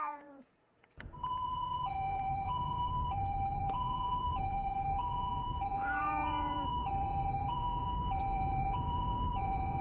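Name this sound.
cat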